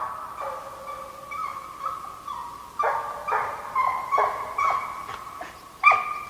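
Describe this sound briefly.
Hamiltonstövare hound baying.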